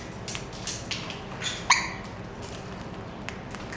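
Conure's beak nibbling and cracking seeds off a millet spray: a string of irregular small clicks and crackles, denser in the first two seconds.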